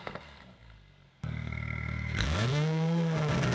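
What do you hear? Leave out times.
Mercedes-AMG CLS53's turbocharged 3.0-litre inline-six idling through a Fi valvetronic cat-back exhaust with its valves open.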